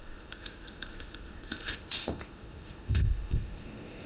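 Light clicks and taps of small metal parts as a Mitchell 302 spinning reel is being taken apart by hand, with a heavier dull knock a little after three seconds in.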